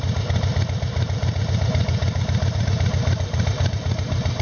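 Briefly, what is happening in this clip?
Harley-Davidson FXSB Breakout's V-twin engine idling steadily.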